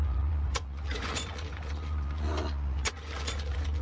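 Push lawn mower's small engine running at a steady speed, with scattered sharp ticks and clicks over the hum.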